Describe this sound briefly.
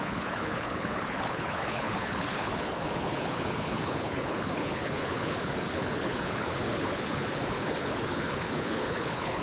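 Mountain trout creek rushing steadily over rocks.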